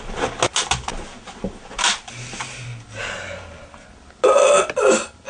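Scattered light clicks and taps, then two short strained vocal sounds from a person, like gasps or grunts, about four seconds in.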